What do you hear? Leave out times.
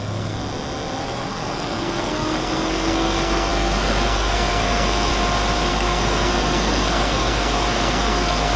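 12 V DC cooling fan speeding up under a thermistor speed controller as the sensor is heated.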